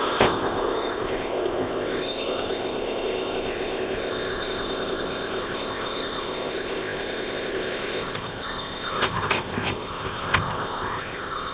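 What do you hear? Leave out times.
A vacuum cleaner runs steadily, cleaning lint out of a tumble dryer's door and drum.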